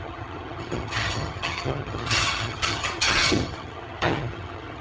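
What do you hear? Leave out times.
Plates and a knife being handled on a kitchen counter: a string of knocks and clatters.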